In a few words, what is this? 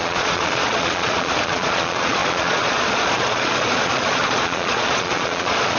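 stream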